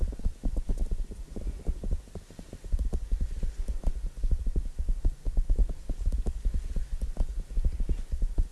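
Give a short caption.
ASMR ear trigger worked directly on the microphone: a fast, continuous run of soft low thumps and rubbing.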